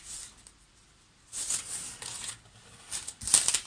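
Plastic packaging being handled: rustling and crinkling in short bouts, with a brief quiet pause about a second in, getting louder near the end.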